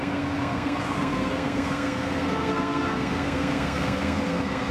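JCB tracked excavator's diesel engine running with a steady drone as the boom swings and the bucket lifts and dumps earth, with a brief higher tone about halfway through.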